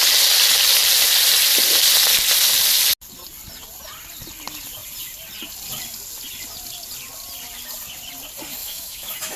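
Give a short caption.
Turmeric-coated mrigal carp pieces sizzling loudly as they fry in oil in an iron kadai, with occasional scrapes of a steel spatula.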